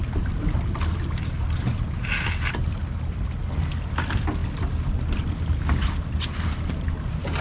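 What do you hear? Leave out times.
Water splashing and dripping off a cast net as it is hauled aboard and shaken out over a bait bucket and live well.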